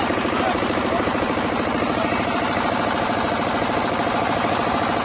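An engine idling with a steady, fast, even throb.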